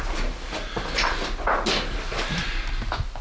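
Footsteps and gear on a rocky mine floor: scattered scrapes and knocks, a few sharp ones, over a steady low rumble.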